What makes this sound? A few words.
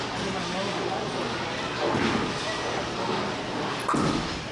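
bowling ball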